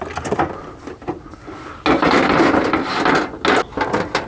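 Sheet-metal folding two-burner propane camp stove being lifted out of a drawer and set open on a swing-down table, its lid, side panels and grate clattering and rattling. There are a few light clicks, then about two seconds in a dense run of metal knocks and rattles.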